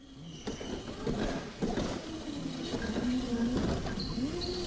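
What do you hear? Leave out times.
Razor Crazy Cart electric drift kart driving over wooden skatepark ramps: the motor whine rises and falls with speed over the rumble and scrub of its small wheels.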